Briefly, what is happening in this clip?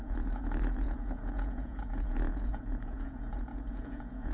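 ATV engine running steadily while the machine rides a rough dirt trail, loud and close, with frequent knocks and rattles from the bumps.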